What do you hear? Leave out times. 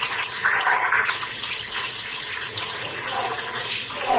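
Mutton curry bubbling and sizzling faintly in an open pressure cooker over a high gas flame as its water cooks off.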